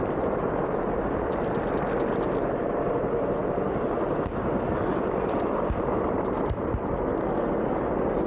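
Steady helicopter rotor and engine noise at a distance, with a few sharp bangs of gunfire or blasts about halfway through.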